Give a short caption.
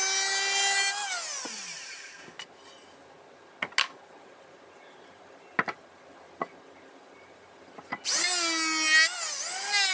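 Electric hand planer shaving a wooden bench leg to even thickness and width, run in several separate passes. On each pass the motor's whine spins up, dips in pitch as the blade bites into the wood, and winds down when it is switched off.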